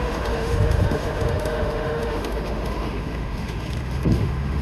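Railway level-crossing barrier arms rising once the train has cleared, with a steady mechanical hum that slowly fades. A single thump comes about four seconds in as the arms reach the upright.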